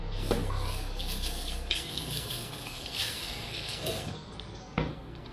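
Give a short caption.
Water running and splashing into a salon shampoo basin as a face sponge is rinsed in it.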